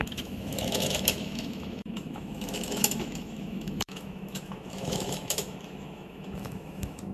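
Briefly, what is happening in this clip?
A plastic LEGO Technic car being handled.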